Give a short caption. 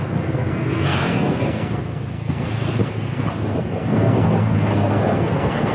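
Motor scooter ride: a small motorcycle engine running steadily under wind rushing over the microphone.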